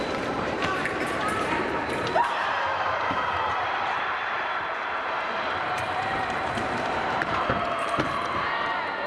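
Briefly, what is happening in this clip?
Foil fencing bout: fencers' feet thudding on the piste with occasional knocks and blade clicks, under shouts and calls in a reverberant hall.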